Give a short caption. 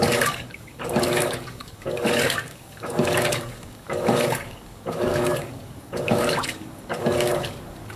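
Electrolux LAC12 top-load washing machine agitating on its Silent Cycle function.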